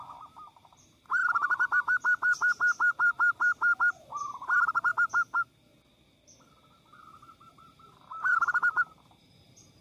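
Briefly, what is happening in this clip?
Zebra doves (perkutut) calling.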